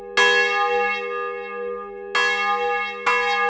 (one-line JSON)
{"title": "Rue de la Vieille Cour, Arcisses, France - Margon -Église Notre Dame du Mont Carmel", "date": "2019-10-17 10:00:00", "description": "Margon (Eure et Loir)\nÉglise Notre Dame du Mont Carmel\nla volée", "latitude": "48.34", "longitude": "0.83", "altitude": "127", "timezone": "Europe/Paris"}